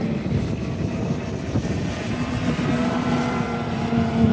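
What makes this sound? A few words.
model aircraft engine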